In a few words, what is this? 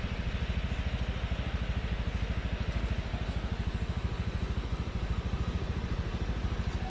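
vehicle engine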